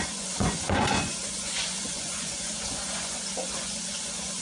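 Steady sizzle of meat frying in a pan, with a few sharp knocks and a short loud clatter of kitchenware about a second in.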